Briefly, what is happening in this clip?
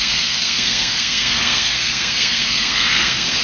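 Steady hiss of air rushing through a long cleaning lance on a hose as a powder-coating booth is blown down for a colour change.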